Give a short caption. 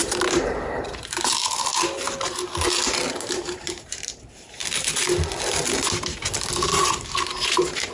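Tape and plastic film being peeled and torn off by hand, in a run of irregular rips and crinkles.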